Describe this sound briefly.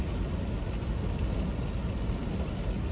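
A vehicle being driven, its engine and road noise running steady and even.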